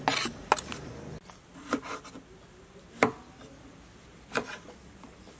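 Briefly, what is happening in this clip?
Cleaver blade knocking on a wooden cutting board in single, irregular chops while vegetables and meat are cut.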